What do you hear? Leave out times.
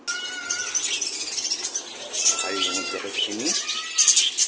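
Many cage birds in a breeding aviary calling together.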